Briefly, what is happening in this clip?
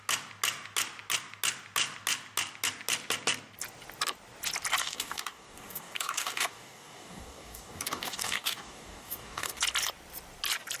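Hand tools and small metal parts clicking and clinking during final assembly of homebuilt helicopter main rotor blades. The clicks are sharp and scattered.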